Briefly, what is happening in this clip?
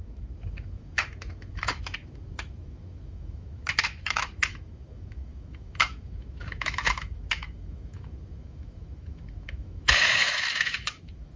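Die-cast toy cars being handled: light clicks and taps of small metal and plastic parts.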